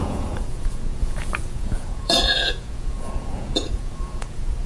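A metal fork clicking lightly against a plate a few times as food is picked up, with one brief louder clink or sound about two seconds in.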